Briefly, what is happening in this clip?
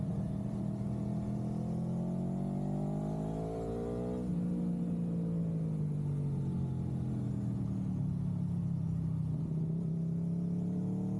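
A road vehicle's engine running under way.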